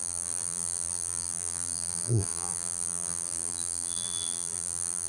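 Crickets chirring steadily and high-pitched in the background, with one brief low vocal murmur about two seconds in.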